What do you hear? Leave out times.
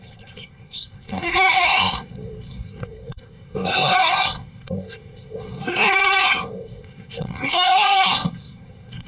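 Goats bleating.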